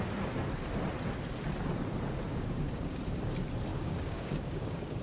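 Heavy rain with a low, continuous thunder rumble, a steady dense hiss over a deep rumble.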